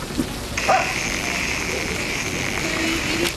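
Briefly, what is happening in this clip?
Steady rain hiss with scattered small drips and taps.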